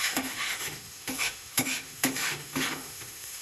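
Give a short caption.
A spatula stirs and scrapes thick paneer gravy in a frying pan while the gravy sizzles.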